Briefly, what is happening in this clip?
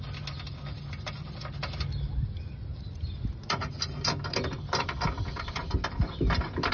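Irregular light clicks and rattles of hand work on bolts and a metal mounting plate in a vehicle's engine bay.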